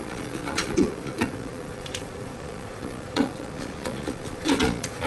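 Screwdriver working the small screws out of the RF generator's front panel: scattered light metallic clicks and taps. There are a few about a second in, one past the middle, a louder cluster near the end, and a faint steady hum underneath.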